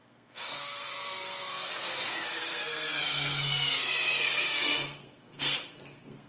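Cordless drill-driver running for about four seconds, driving a screw into the end cap of a vise handle; its whine drops in pitch toward the end as the screw seats and tightens, then it stops. A short knock follows about half a second later.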